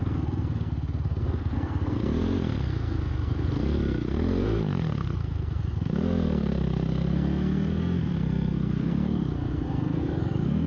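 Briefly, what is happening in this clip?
Dirt bike engine revving up and down again and again in short throttle bursts, the pitch rising and falling as the bike is worked over a rocky trail section.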